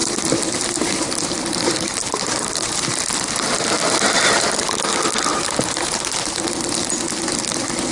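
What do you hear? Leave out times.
Falling snow pattering faintly on snow-laden conifer branches and snowy ground: a dense spatter of tiny irregular ticks over a soft hiss.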